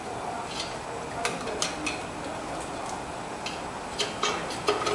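Screwdriver turning the rear parking-brake shoe adjuster through the backing plate, giving a run of light, irregular clicks as the adjuster is tightened to put drag on the shoes.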